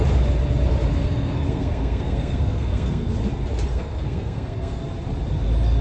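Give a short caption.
The rear-mounted Scania OSC11 11-litre six-cylinder turbocharged CNG engine of a Scania L113CRB bus running, heard from inside the passenger cabin as a low drone.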